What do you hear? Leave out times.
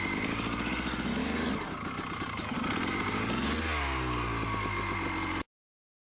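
Honda CR250R's two-stroke single-cylinder engine revving up and down again and again as the dirt bike is ridden over rough ground, with clattering from the bike.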